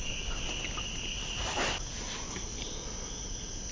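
Crickets trilling steadily in the background, with a short scrape about two seconds in.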